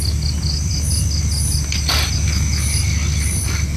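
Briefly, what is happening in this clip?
Insects chirping and buzzing.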